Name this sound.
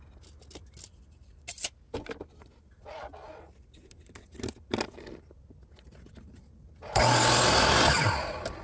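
power saw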